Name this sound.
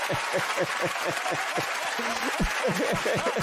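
laughter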